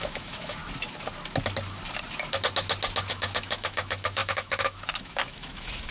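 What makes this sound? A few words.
hammer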